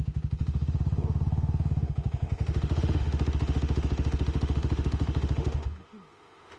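Off-road dirt bike engine idling close by with a steady pulsing beat, picking up slightly a few seconds in, then stopping abruptly about six seconds in as it is shut off.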